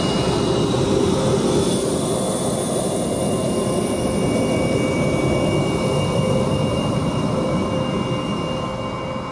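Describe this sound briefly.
The twin Pratt & Whitney F119 turbofan engines of an F-22 Raptor running at low taxi power: a steady high whine over a rushing rumble.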